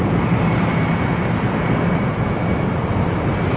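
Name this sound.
jet engine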